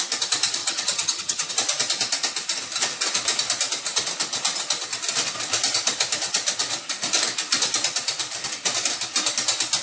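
Wire balloon whisk beating eggs in a stainless steel pot: a rapid, even clatter of the metal wires striking the pot's sides and bottom.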